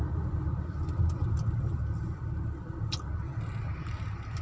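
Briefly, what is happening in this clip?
Engine and road rumble heard from inside a moving car's cabin, low and steady, with a few faint clicks.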